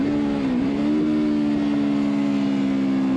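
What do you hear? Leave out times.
Onboard sound of a Honda VFR750 RC24's 748 cc V4 engine under racing load. Its pitch climbs through the gears and drops sharply at each shift or downshift into the corners, several times over.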